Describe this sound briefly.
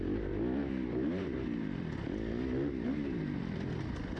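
Kawasaki KX250X dirt bike's 250cc four-stroke single-cylinder engine, heard from on the bike while it is ridden hard.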